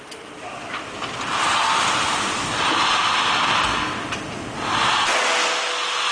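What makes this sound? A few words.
handgun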